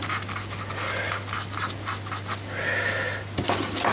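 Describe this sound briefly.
Paintbrush scratching over paper in quick short strokes.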